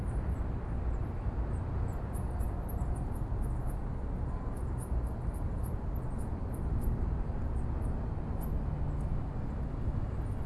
Austin, Lady Bird Lake Trail, Bats
USA, Austin, Texas, Bats, Binaural
TX, USA